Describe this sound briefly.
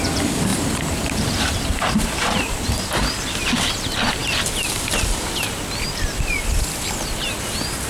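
African bull elephant at very close range.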